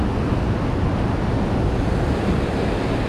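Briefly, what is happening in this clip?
Ocean surf washing onto the shore, a steady rush, with wind buffeting the microphone.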